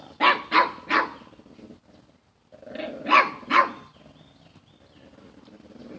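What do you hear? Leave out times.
Dogs barking in rough play.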